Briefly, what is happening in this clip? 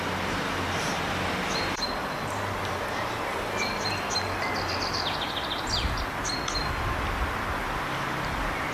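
Outdoor garden ambience.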